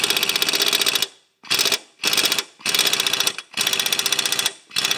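Air impact wrench hammering a lawn mower's blade bolt tight in six short bursts of rapid blows, with brief pauses between them. The bolt is being driven up to about 200 foot-pounds to secure a blade that had worked loose.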